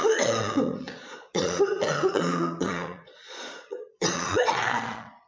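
A woman coughing hard and clearing her throat in three harsh bouts, each starting suddenly, with a smaller hack between the last two: a real chesty cough with phlegm.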